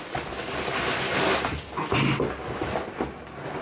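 A plastic mailing bag rustling and crinkling as a cardboard shipping box is pulled out of it, in irregular surges that are loudest around the middle.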